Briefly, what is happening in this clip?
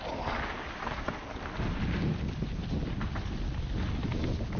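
Loud wind buffeting on the microphone of a mountain biker's camera, over the low rumble and scattered rattling clicks of the bike riding a dirt trail.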